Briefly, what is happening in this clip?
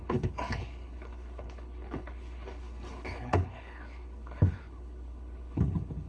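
Plastic filter cartridges of an A.O. Smith AO-US-RO-4000 reverse osmosis system being handled and twisted into their manifold.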